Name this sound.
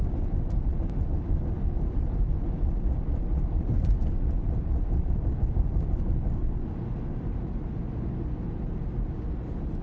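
car interior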